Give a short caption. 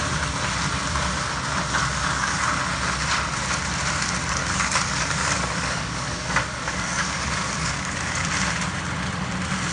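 Yanmar HS2000 sugarcane harvester working in cane: a steady engine drone under a dense high hiss with scattered snaps from the cane being cut.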